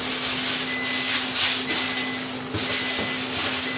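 Chicken liver sizzling and spitting as it grills on a wire net, over a steady low hum, with a faint high tone that comes and goes about once a second.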